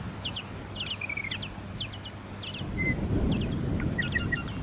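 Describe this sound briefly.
Tawny-crowned honeyeater nestlings begging at the nest.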